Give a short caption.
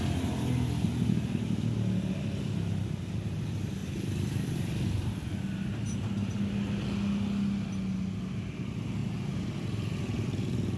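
Motorcycle engines running steadily at low speed in slow, dense street traffic, with a continuous low drone throughout.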